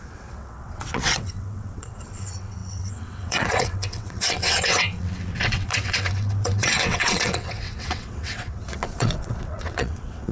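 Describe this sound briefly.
Small metal hardware clicking and clinking as a nut and bolt are fitted by hand to an aluminium Z mounting bracket on a solar panel's frame.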